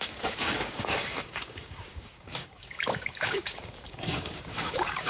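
Water splashing and sloshing in an ice-fishing hole as a lake trout is pulled up through it, with scattered knocks and rustles.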